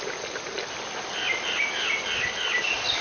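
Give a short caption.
Insects droning steadily at one high, even pitch.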